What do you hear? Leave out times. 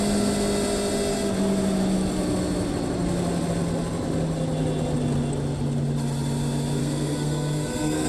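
Motorcycle engine running at steady revs while riding, with road and wind noise.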